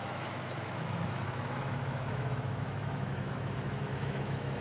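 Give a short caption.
Diesel engines of John Deere tractors running steadily under heavy load as they pull ploughs through the soil, a continuous low engine drone.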